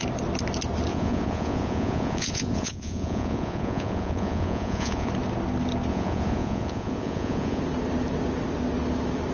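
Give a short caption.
Small metallic clicks and clinks of cartridges being pressed into a stainless pistol magazine, over a steady low hum.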